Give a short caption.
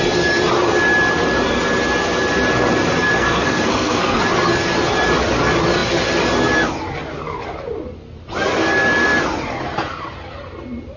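Cordless stick vacuum cleaner running with a steady high whine over a rushing hiss, switched off and on several times.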